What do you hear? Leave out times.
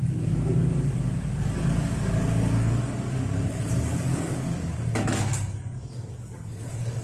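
Motor scooter engine idling steadily.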